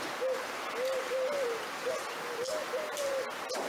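A dove cooing outdoors: a run of short, soft, low notes, some bending up and down in pitch. There are a few faint sharp clicks, one near the end.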